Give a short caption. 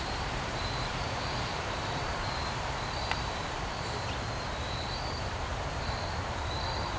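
Insects chirping steadily in short, evenly repeated high pulses over a constant outdoor background hum, with a few brief higher chirps now and then.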